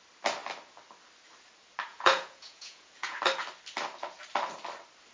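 Painting gear clinking and knocking: palette, water pot and brush or roller being handled while more water is mixed into acrylic paint. A dozen or so irregular sharp clinks, a few with a short ring, the loudest about two seconds in.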